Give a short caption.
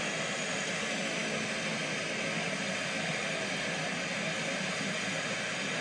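Twin Otter's two PT6A turboprop engines running on the ground.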